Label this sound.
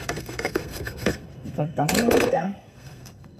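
knife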